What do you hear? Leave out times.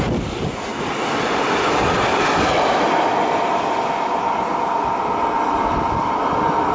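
Electric freight locomotive (FS E652 class) hauling a train of tank wagons running through the station.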